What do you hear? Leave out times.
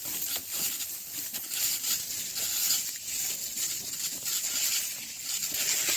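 Riding noise from a mountain bike filmed on a phone: wind rushing over the microphone with knocks and rattles from the bike on rough ground.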